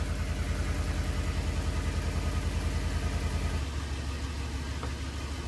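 2014 Ford E350's 5.4-litre V8 running at a raised speed, then settling down to idle about four seconds in; the cylinder 7 misfire is cleared now that its chewed injector wire is repaired. It runs with an exhaust leak, which the mechanic takes for a cracked exhaust manifold or broken manifold bolts.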